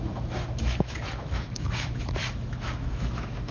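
Hand trigger spray bottle giving a string of short, irregularly spaced spritzes of Odorcide antimicrobial deodorizer onto carpet padding to kill bacteria, over a steady low hum.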